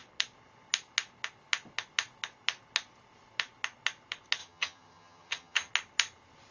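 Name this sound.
spatter tool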